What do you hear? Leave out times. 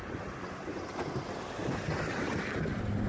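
Road traffic at a railroad grade crossing.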